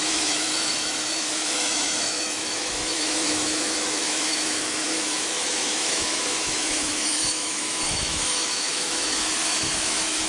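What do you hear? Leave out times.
Handheld 'Volkodav' cold fog (ULV) generator running steadily, its blower motor giving an even whine and rush as it blows out insecticide fog.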